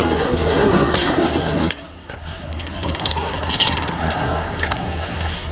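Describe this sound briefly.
BMX bike tyres rolling over concrete, with a steady low hum underneath.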